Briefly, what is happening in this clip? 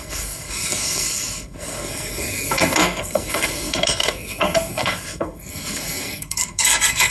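Diamond needle file stroking back and forth over the edges of a machined metal burnishing-tool body held in a vise, deburring it: repeated light rasping strokes.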